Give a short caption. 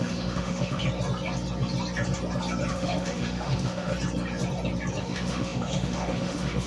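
Aquarium aeration: a stream of fine air bubbles rising and breaking at the water surface, a steady fizzing trickle of many tiny pops, over a steady low hum.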